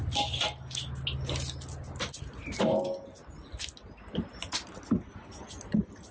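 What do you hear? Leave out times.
Twig and log fire crackling in a metal fire pit.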